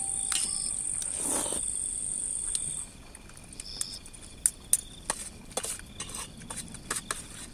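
Steady high insect trill, typical of crickets, that cuts off about a third of the way in. After that, faint sharp clicks and taps of a utensil against a metal food tin as someone eats.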